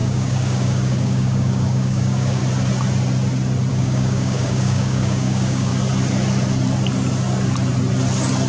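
A motor running steadily at constant speed: an even, unchanging low hum, with a few faint ticks near the end.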